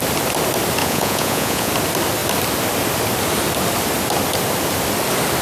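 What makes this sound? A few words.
stylus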